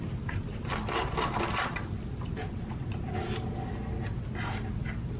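Close-miked chewing of crispy fried food, a crackly crunching that is loudest about half a second in and comes back in shorter bits later, with a light rustle of food being picked from the tray.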